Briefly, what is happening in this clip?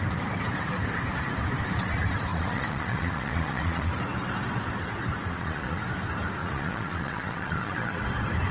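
Steady road and engine noise of a moving car, heard inside its cabin.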